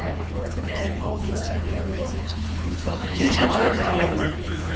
Art Gallery on the Atlantic Ocean - Voices
Voices heard during an art event in the gallery of a liner during an Atlantic crossing.. MixPre 3, 2 x Beyer Lavaliers.